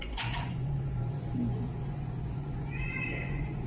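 A click about half a second in, then the flex-cable bonding machine runs with a low steady hum, and a brief high squeak comes near the end.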